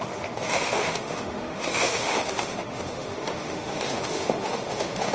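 Paper wrapping crinkling and rustling in irregular bursts as it is pulled away from a potted plant.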